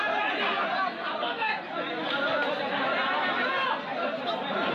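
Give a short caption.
A crowd of spectators talking and calling out at once: many overlapping voices, loud and steady, with no single voice standing out.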